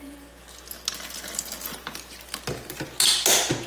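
Thin plastic water bottle and jug being handled while alcohol is poured into the bottle: a run of light crackles and clicks, then two louder plastic knocks about three seconds in.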